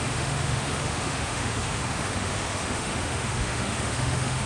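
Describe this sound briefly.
Steady rain falling on a street and tree leaves, an even hiss.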